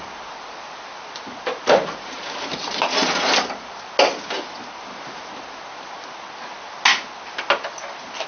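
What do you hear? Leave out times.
Old wiring being pulled free of a van's rusty roof rail by hand, making irregular scrapes, rubs and sharp knocks as the wires and their tape drag against the metal.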